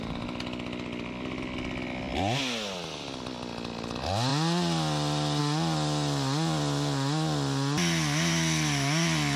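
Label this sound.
chainsaw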